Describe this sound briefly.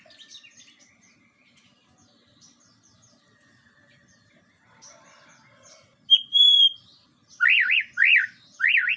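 White-rumped shama (murai batu) singing in three short bursts of rapid, varied whistled phrases with long pauses between them; the last burst ends in a run of four quick repeated notes.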